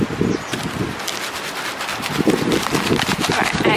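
Wildflower seeds rattling inside a cardboard seed-shaker box as it is shaken over soil, a quick irregular patter of small clicks, over the low rumble of wind on the microphone.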